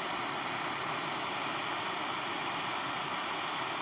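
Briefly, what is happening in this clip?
Backpacking canister gas stove: a soft gas hiss.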